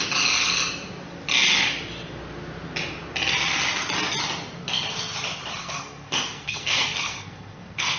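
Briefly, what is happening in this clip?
Joko Energy H-303 oxy-hydrogen generator running just after being switched on: a low steady hum.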